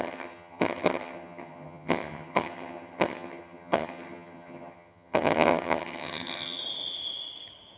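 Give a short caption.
Fireworks going off over a village across a valley.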